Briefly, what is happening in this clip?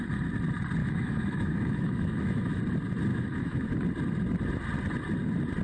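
Motorcycle engine running at a steady cruise, mixed with wind and road rumble, with no change in pace.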